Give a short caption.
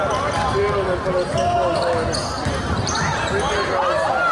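Basketball game in a gymnasium: a basketball bouncing on the hardwood court, with indistinct voices of players and spectators throughout.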